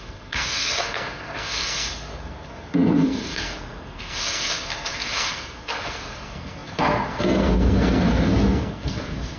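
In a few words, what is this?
broom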